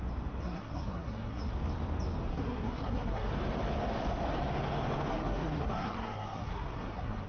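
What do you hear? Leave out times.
A motor vehicle driving past on a nearby road.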